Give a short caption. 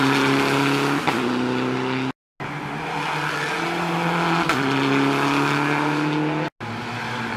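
Rally cars accelerating hard past, their engines revving up and shifting through the gears, the pitch climbing and dropping back at each shift. It comes as four short takes with abrupt cuts between them.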